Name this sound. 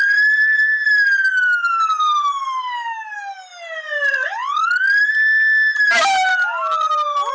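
siren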